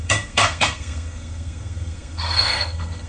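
Three quick knocks of dishware against a metal pressure cooker pot, then a short scraping rasp about two seconds in, over a steady low hum.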